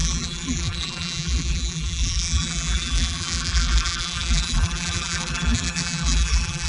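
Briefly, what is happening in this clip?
Wind rushing over the camera's microphone during a fast zipline ride, a loud steady rumble, with the trolley's pulleys running along the steel cable as a high hiss on top.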